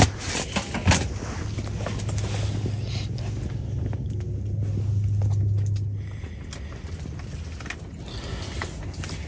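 Small fire of scrap lumber blocks burning, with scattered pops and crackles, the two sharpest about half a second and a second in. A low steady hum runs underneath from about one and a half to six seconds in.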